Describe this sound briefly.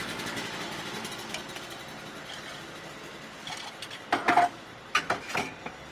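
Steel utensils knocking and clinking on a metal counter.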